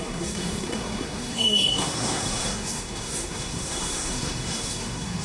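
Cardboard refrigerator carton being lifted up off the fridge, its packing rubbing and giving short high squeaks, the loudest about one and a half seconds in and again near the end, over a steady low hum.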